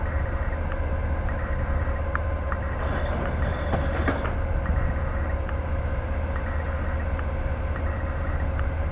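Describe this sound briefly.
Caterpillar diesel engine of a DB Class 363 shunting locomotive running steadily at low revs: a deep drone with a steady hum over it and a few faint ticks.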